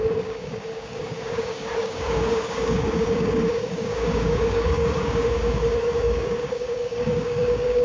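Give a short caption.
Bicycle rolling fast on wet asphalt: tyre hiss and wind rumbling on the bike-mounted camera's microphone, over a steady whine that rises slightly in pitch.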